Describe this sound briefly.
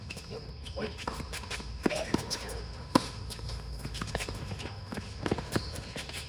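Tennis balls being struck by rackets and bouncing on a hard court in doubles rallies.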